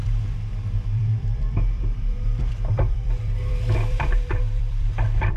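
Wet pond mud sloshing and splatting as a John Deere 200 excavator bucket scoops through it, with irregular wet splats. The excavator's engine runs steadily underneath.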